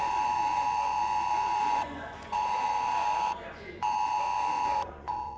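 Smartphone emergency-alert tone for a cell-broadcast "Emergency alert: Extreme" message, here a nationwide test: a loud, harsh two-pitch beep sounding for about two seconds, then twice more for about a second each with short gaps. Near the end the tone sounds again more softly.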